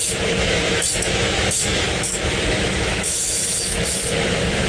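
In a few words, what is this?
fishing reel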